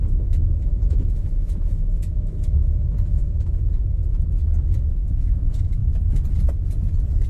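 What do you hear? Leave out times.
Maruti Suzuki Alto driving over a rough, wet road, heard from inside the cabin: a steady low rumble of tyres and engine with scattered light knocks, on suspension with a newly replaced lower arm, steering rack and bushes.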